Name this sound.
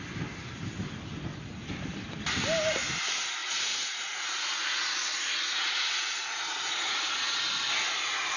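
steam locomotive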